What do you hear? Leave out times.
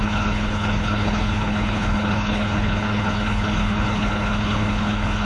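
Light aircraft's piston engine and propeller in cruise flight, heard inside the cockpit: a loud, steady, unchanging drone.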